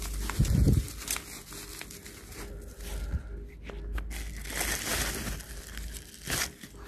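Plastic bubble wrap crinkling and rustling as it is handled and pulled open by hand, with a dull thump about half a second in.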